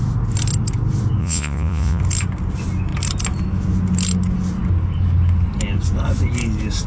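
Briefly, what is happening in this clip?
Quarter-inch drive ratchet clicking in short, irregular runs as it turns the crankshaft position sensor's small retaining bolts, with light metal tool clatter, over a steady low hum.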